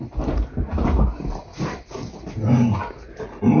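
A dog scrambling and jumping around on a fabric couch, with irregular soft thumps and rustling, then short low vocal sounds from the dog that rise in pitch near the end.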